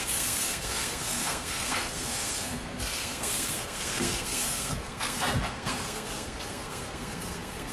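A pad rubbing finish into an oak slab tabletop by hand, a dry scrubbing hiss in repeated strokes, with two light knocks, the louder one about five and a half seconds in.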